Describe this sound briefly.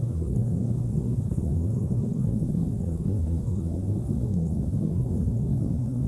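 Steady low outdoor rumble from a riverside camera microphone, unchanging throughout.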